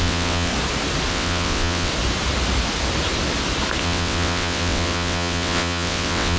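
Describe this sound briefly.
Steady, hiss-like outdoor background noise with a low rumble underneath.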